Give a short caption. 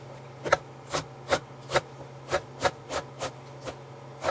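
Knife chopping onion and cilantro on a cutting board.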